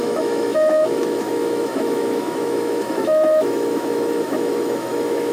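MakerBot dual-extruder 3D printer printing: its stepper motors whine in short pitched notes, about three a second, as the print head moves back and forth laying down plastic. A louder, higher note sounds about half a second in and again about three seconds in.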